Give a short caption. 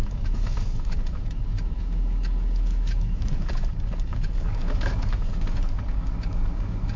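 Expedition truck's diesel engine running steadily under load, heard from inside the cab, as the truck is dragged out of deep snow on a tow line.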